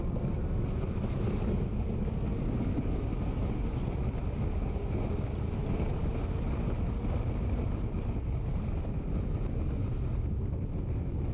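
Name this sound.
race car engine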